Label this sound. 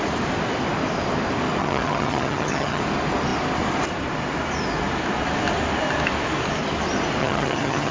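teaspoon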